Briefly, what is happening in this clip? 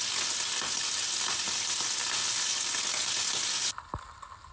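Steak sizzling and crackling in hot oil in a frying pan, fat edge down to crisp the fat.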